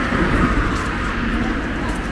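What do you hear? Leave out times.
City street traffic.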